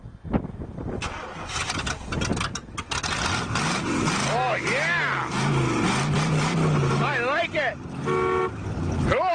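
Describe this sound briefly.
An old Oldsmobile sedan engine with its exhaust cut open, its Y-pipe removed and its three pipes open.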